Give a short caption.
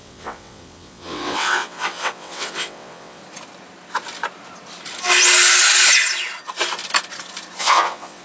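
A miter saw cutting a 1x2 wooden rail.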